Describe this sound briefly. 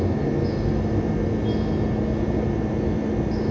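Steady hum and whir of an electric wall fan.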